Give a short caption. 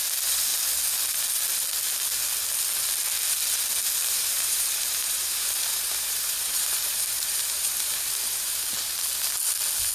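Elk steak sizzling steadily as it sears in a hot cast-iron skillet.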